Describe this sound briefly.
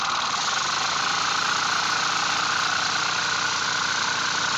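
A 5 hp Briggs & Stratton single-cylinder engine converted into an air/steam recompression engine, running steadily with a loud hiss from its exhaust.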